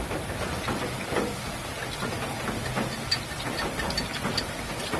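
Sliced bananas deep-frying in hot oil in a wok: a steady sizzle with many small pops and crackles.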